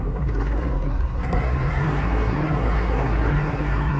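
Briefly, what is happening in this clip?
Tractor engine running, its speed rising and falling several times as it works.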